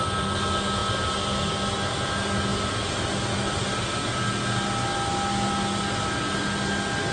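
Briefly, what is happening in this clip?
Cehisa EM-Pro 460 edgebanding machine running steadily with its dust extraction blower, hum and whine holding level as a panel feeds through.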